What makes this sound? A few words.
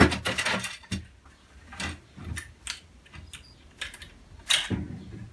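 cordless drill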